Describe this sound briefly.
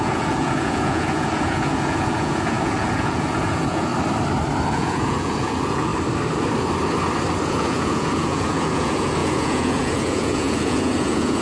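Combine corn harvester running as it cuts and threshes standing corn: a steady loud engine and machinery drone.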